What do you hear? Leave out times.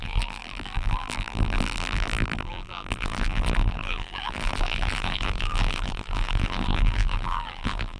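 Chatter of many people talking at once under the tent, no single voice clear, broken by several loud bumps against the microphone.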